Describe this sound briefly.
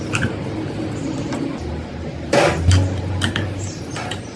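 Scattered metallic clicks and clinks of clutch plates being lifted out of a Minsk 125 motorcycle's clutch basket and handled.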